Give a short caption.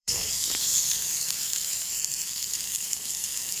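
Wood pigeon breasts frying in a small steel pan set on campfire embers.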